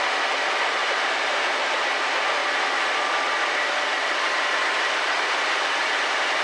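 2005 MAN Roland Cromoman 70 web offset printing press running in production, a loud, steady, dense mechanical din with faint steady whining tones under it.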